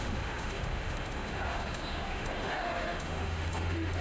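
Indistinct voices of people, with light regular footstep clicks over a steady low hum.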